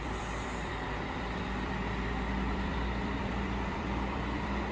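A heavy delivery truck's diesel engine running steadily as the truck drives forward, a low drone that grows slightly louder after about two seconds.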